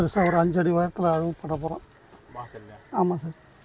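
A man talking in short, quick phrases, with a pause in the middle and another near the end.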